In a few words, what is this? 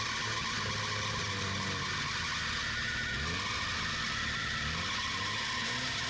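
car engine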